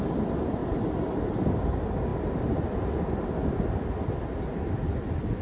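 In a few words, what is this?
ocean surf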